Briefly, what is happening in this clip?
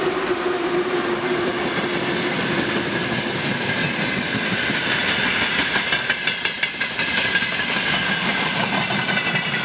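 Freight train rolling past, its wagons clattering over the rail joints.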